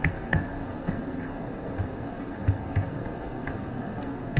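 Computer keyboard keys being typed, scattered single clicks a few at a time, over a steady hiss.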